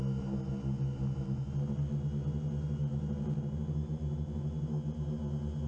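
A drone's motors and propellers running in steady flight, heard up close through its onboard camera: a loud, steady hum with a faint high whine above it.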